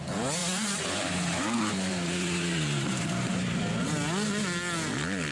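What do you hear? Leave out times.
Motocross bike engines racing over the track, revving up and down again and again as the riders open and close the throttle and shift.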